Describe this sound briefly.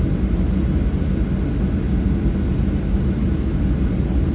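Boeing 737-800's CFM56-7B turbofan engines running steadily at taxi power, heard inside the cabin: a constant, mostly low-pitched engine noise with a steady hum.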